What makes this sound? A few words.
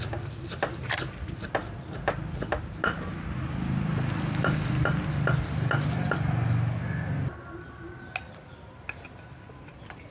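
cleaver chopping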